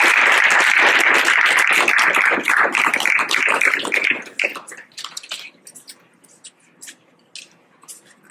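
Audience applauding. The applause dies away about four to five seconds in, leaving a few scattered claps.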